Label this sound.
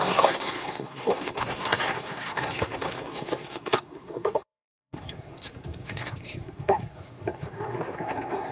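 pouring water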